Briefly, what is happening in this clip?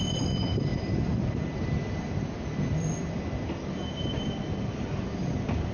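Bernina Express narrow-gauge train running on a tight curve, heard from on board: a steady rumble of wheels on rail with intermittent high-pitched wheel squeal.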